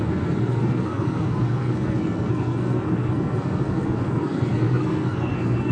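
Steady low engine hum heard from inside a car's cabin.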